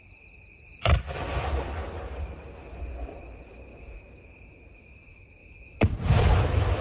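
An 8-inch aerial firework shell launched from its mortar with a sharp thump about a second in, then bursting overhead with a louder boom about five seconds later, each bang rumbling on for a few seconds. Crickets chirp in a rapid, even pulse throughout.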